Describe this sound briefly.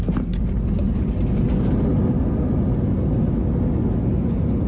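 Jet airliner rolling out on the runway after landing.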